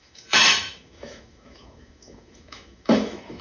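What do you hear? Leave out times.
Spoons and chopsticks clinking against ceramic bowls and a frying pan while eating: a few sharp clinks.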